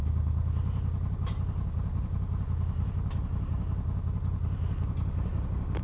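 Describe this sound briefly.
2008 Honda VFR800 V4 engine on its stock exhaust, running at low, steady revs, heard through a microphone mounted by the exhaust.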